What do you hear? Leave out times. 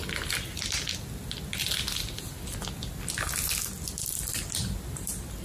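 Clear plastic piping bag crinkling and crackling as a hand squeezes and handles it, in several irregular spells.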